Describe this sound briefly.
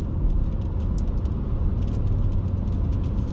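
Cabin noise of an Audi A6 C6 with a 2.4-litre V6 petrol engine cruising on a motorway: a steady low drone of engine and tyre rumble heard from inside the car.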